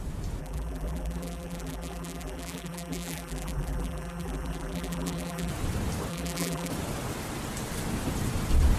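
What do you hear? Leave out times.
Steady rain with rolling thunder.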